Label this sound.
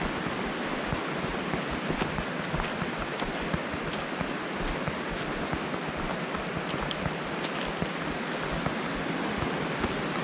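creek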